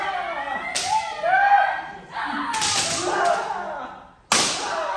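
Kendo sparring: bamboo shinai strike armour with sharp cracks, about three times, each followed by a long kiai shout.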